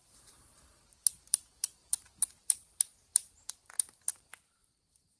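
Chert being knapped with an antler tool: about a dozen sharp clicks in quick succession, roughly three a second, then they stop.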